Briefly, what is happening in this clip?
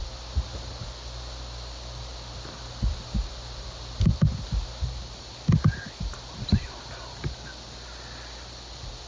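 A string of short, dull thumps and bumps of handling noise on the recording device.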